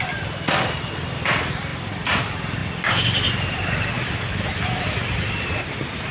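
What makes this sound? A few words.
knock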